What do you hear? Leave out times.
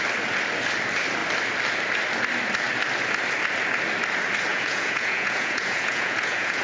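Sustained applause from a large assembly of legislators clapping together, a dense, steady patter of many hands.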